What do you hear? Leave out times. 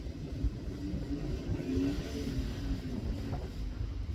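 Pickup truck engine revving hard while stuck in soft sand, its wheels spinning and throwing sand.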